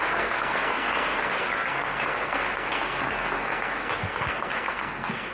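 Congregation applauding, a steady wash of many hands clapping that slowly thins and fades toward the end.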